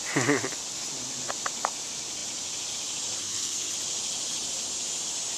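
Steady high-pitched chorus of insects in summer woods, with three short ticks about one and a half seconds in.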